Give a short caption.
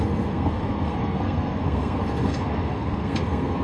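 Inside a 2011 NABI 40-foot transit bus under way.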